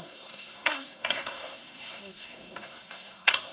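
Sliced smoked sausage sizzling in a nonstick frying pan as a wooden spoon stirs it. A few sharp clacks of the spoon against the pan come through, the loudest about three and a half seconds in.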